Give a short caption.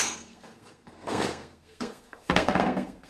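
Separate knocks, clunks and metal clatter as the rear wheel of an MV Agusta F3 is worked off its single-sided swingarm hub and handled back into place.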